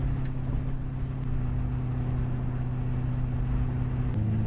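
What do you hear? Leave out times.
Pickup truck engine and road noise heard from inside the cab while driving.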